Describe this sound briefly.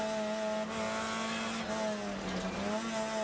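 Toyota Yaris rally car's engine heard from inside the cabin under hard driving, loud and steady, its revs rising and dipping a few times.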